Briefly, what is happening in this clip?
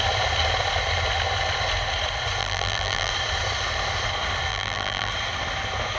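KTM 390 Adventure X's single-cylinder engine running under load as the motorcycle pulls away and picks up speed.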